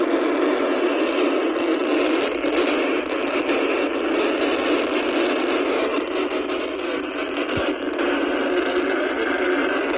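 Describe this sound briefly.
Icom IC-705 transceiver's speaker in FM receive, tuned to the SO-50 amateur satellite's 70 cm downlink: a loud, steady hiss of a weak satellite signal.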